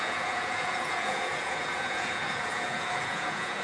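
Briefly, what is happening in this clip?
Metal lathe turning down the welded splice on a screw conveyor shaft: a steady running and cutting noise with a few constant high-pitched tones.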